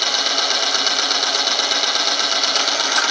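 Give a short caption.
Bench oil-film friction tester running.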